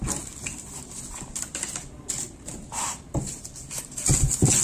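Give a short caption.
Handling of packaging: a small cardboard accessory box and its plastic wrappings crinkle and rustle, with irregular soft knocks as items are pulled out by hand.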